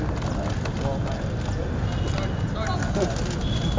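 Outdoor kick-about on grass: scattered shouts and voice fragments from the players and onlookers, with many short sharp clicks and taps at irregular times over a low rumble.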